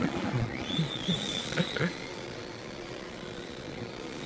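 Electric 1/12-scale RC GT car lapping, its motor and gears giving a thin high whine that wavers up and down, fading out around two seconds in and rising again near the end.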